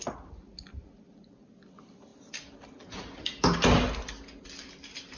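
A wooden interior door, the pantry door, shut with a loud thud about three and a half seconds in, after a few light knocks and handling noises.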